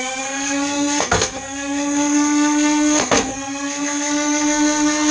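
The Nerf Fortnite IR's electric flywheel motors whining as they spin up, rising in pitch at the start and then holding steady. Three darts are fired about two seconds apart, each shot a sharp clack with the whine dipping briefly as the flywheels grab the dart.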